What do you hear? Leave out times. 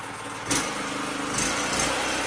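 Predator 212cc single-cylinder four-stroke engine running through a generator-style muffler. It runs steadily.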